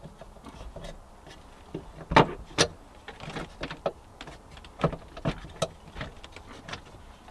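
Plastic interior trim being pried off a BMW E36's rear side panel with trim tools: a string of sharp clicks and knocks, the loudest two close together about two seconds in.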